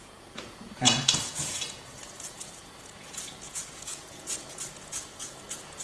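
Hands rolling a wet minced pork and grated potato mixture into meatballs, making soft squelchy pats and slaps. A brief louder knock comes about a second in, then a run of light pats about twice a second.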